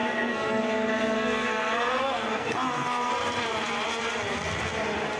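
Race car engines running at speed, the pitch rising and falling as they accelerate and lift off, with a clear rise and drop about two seconds in.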